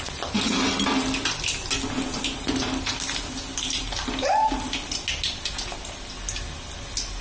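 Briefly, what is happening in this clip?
Batter-coated pork pieces deep-frying in hot oil with a steady sizzle. A steel slotted spoon now and then clanks and scrapes against the metal kadai as fried pieces are lifted out and fresh ones dropped in.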